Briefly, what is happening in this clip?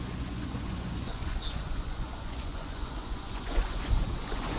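Waterside ambience.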